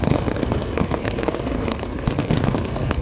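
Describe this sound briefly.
Fireworks display: shells bursting overhead in a steady run of crackles and pops over repeated deep booms.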